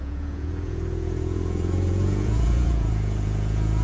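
Ford BA Falcon's Barra engine revving up from idle, heard from inside the cabin. The revs climb over the first two seconds and then stay up.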